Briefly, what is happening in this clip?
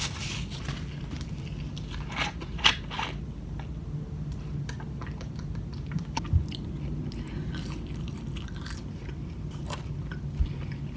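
Close-up chewing and biting of battered fried fish and fries, with crunches and scattered small clicks, over a steady low hum.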